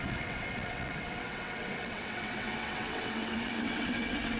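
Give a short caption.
Locomotive-hauled passenger train of sleeper and couchette carriages rolling past along the platform, wheels rumbling and hissing on the rails.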